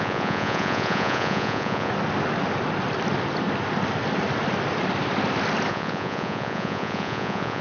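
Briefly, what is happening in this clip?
Steady rushing of wind on the microphone and river water running over stones, with the low drone of a passing Rhine cargo ship's diesel engine underneath.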